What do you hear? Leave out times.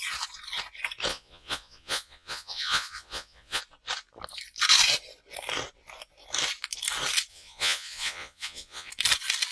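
Pink frozen ice discs being bitten and chewed: an irregular, continual run of sharp crunches and cracks, with brief pauses between bites.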